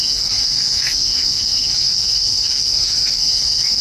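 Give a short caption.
Insects chirring in a continuous high-pitched drone.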